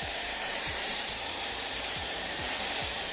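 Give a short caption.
Snow foam lance on a Kranzle Therm CA11/130 hot pressure washer spraying hot foam: a loud, steady hiss.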